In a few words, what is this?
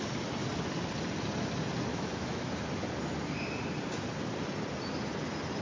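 traffic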